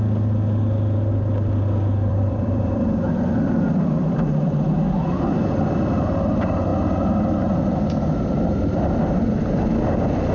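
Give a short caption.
Motorcycle engine running while riding, heard from a camera on the bike, with a constant rush of wind and road noise.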